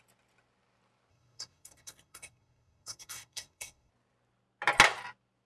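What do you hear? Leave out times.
A utensil clicking and scraping against a small green bowl as the sauce mix, its cornstarch settled at the bottom, is stirred and scraped out into the pan.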